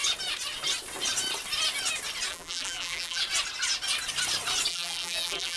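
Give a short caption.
A flock of zebra finches calling.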